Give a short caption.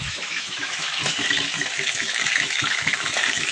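Chicken rista meatballs deep-frying in hot oil in a kadai.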